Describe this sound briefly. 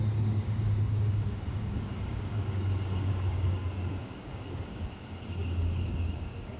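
Electric multiple unit pulling away along the platform: a low drone from its traction equipment with a high whine over it, fading as the train draws away.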